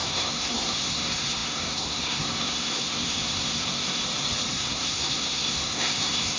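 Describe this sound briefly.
Horizontal band sawmill running and cutting through a teak log: a steady hissing saw noise over a constant hum from the drive.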